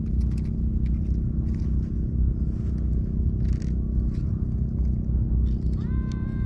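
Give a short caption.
Scissors snipping and scraping at a freshly caught fish on rock, a scattering of short sharp clicks, over a steady low hum.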